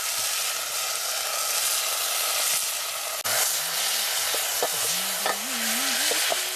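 Sliced bamboo shoots sizzling steadily in a metal pot over a wood fire, stirred with a steel ladle.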